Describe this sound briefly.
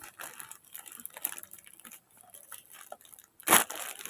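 Plastic courier mailer bag crinkling and crackling in irregular rustles as fingers pick and pull at its sealed end.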